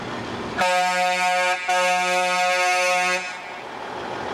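A vehicle horn sounds two loud, long blasts of one steady pitch, the first about a second long and the second about a second and a half, with a brief break between them.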